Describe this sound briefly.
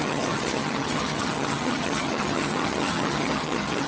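Shanbao PE 250×400 jaw crusher running with stone in its jaws, being crushed. A loud, steady mechanical noise that holds even throughout.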